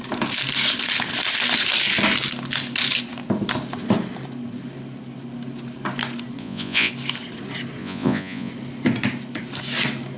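Foil wrapper of a Kinder Surprise chocolate egg crinkling and tearing as it is peeled off, for about three seconds. Then scattered small clicks and cracks as the chocolate shell is split open and the yellow plastic capsule is handled.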